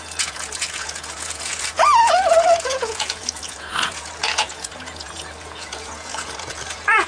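Plastic film on an individually wrapped cheese slice crinkling in irregular crackles as it is peeled off. A short falling hummed 'mmm' comes about two seconds in, and another near the end.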